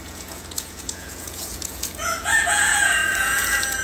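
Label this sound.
rooster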